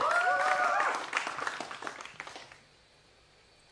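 Audience applause with one voice cheering in a rising, then held call at the start; the clapping thins out and dies away under three seconds in.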